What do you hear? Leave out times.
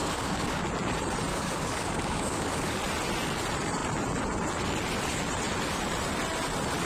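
Loud, steady rush of wind buffeting the microphone, mixed with the running noise of a moving passenger train, heard from an open carriage window.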